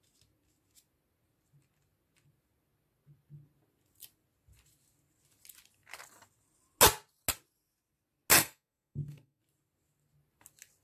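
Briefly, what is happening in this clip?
Small metal bezel frames being handled, set down and pressed onto clear adhesive tape: light clicks and rustling.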